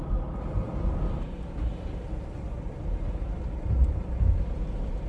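Steady low rumble of boat engines and machinery at sea, with a faint steady hum and wash of wind and water. The rumble swells briefly about four seconds in.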